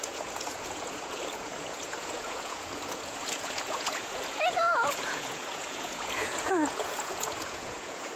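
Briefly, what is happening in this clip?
Shallow mountain stream running over rocks, a steady trickling rush.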